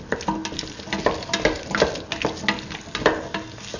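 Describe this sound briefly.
Spatula stirring and scraping chunks of ash gourd (winter melon) with tomatoes against the bottom of a hot stainless steel pan over a steady frying sizzle.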